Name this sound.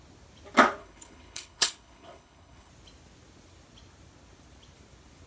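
marker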